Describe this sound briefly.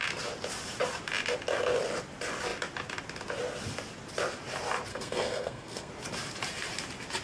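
A sheet of paper being folded and creased by hand on a tabletop: irregular crisp crackles, rustles and taps as fingers press the creases flat.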